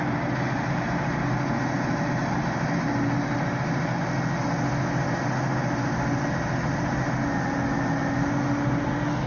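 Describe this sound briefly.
Engine of a large tracked telehandler running steadily, with a constant low hum and a thin steady whine above it.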